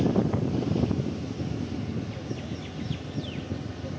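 Wind buffeting the microphone over the rumble of a moving vehicle, loudest in the first second and easing after. A few short, high, falling chirps sound near the end.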